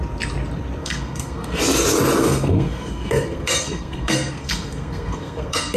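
Metal fork and knife clinking and scraping against a ceramic bowl as spaghetti is twirled, with scattered sharp clinks, several in the second half. A longer, louder noisy stretch comes about two seconds in.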